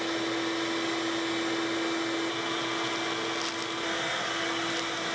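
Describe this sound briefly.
RIDGID wet/dry shop vacuum running steadily, a constant motor hum over an airy hiss, with a few brief clicks.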